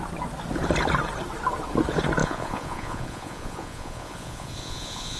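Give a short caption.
Scuba diver breathing through a regulator underwater.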